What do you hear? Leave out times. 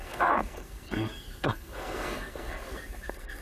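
A few bird calls.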